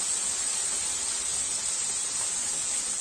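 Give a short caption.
Chicken drumsticks frying in hot oil in a frying pan: a steady sizzle.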